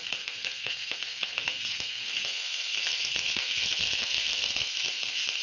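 Fresh curry leaves sizzling and crackling in hot oil with garlic and green chillies, a dense steady hiss full of sharp pops that grows a little louder over the first couple of seconds. This is the tempering (phodni) stage, with the leaves frying toward crispness.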